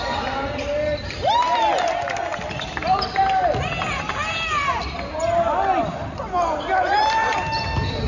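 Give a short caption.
A basketball bouncing on a hardwood gym floor, mixed with many short, rising-and-falling squeaks from sneakers on the floor, during fast play in an echoing gym.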